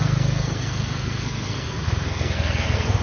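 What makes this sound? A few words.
vehicle engine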